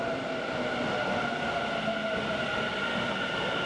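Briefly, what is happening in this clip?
Tobu 50070-series electric train running into an underground station platform and slowing down: a steady rumble of wheels on rail.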